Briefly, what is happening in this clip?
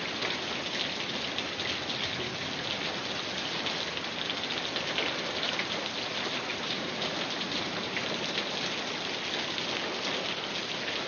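Rain falling steadily during a thunderstorm, an even, unbroken hiss of rain on surfaces.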